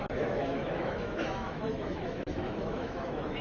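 Crowd chatter: many people talking at once in a room, the voices overlapping at a steady level.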